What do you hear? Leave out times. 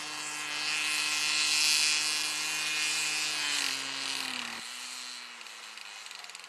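Evolution 100 two-stroke glow engine of an RC model plane running steadily on the ground, smoking heavily.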